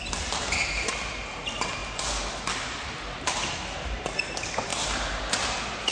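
Badminton rally on an indoor court: sharp racket strikes on the shuttlecock and quick footsteps come irregularly, with short high-pitched shoe squeaks on the court floor a few times.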